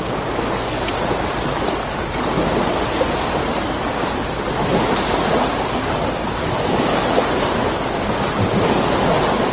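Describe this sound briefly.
Small waves, most likely a passing boat's wake, washing against a rock revetment at the river's edge.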